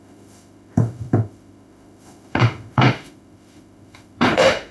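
Short knocks and clunks of kitchen items being handled and set down on a benchtop: two close together about a second in, two more about two and a half seconds in, and the loudest just before the end.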